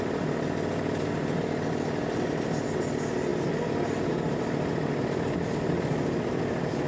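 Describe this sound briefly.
A boat's engine running steadily at an even speed, with no change in pitch.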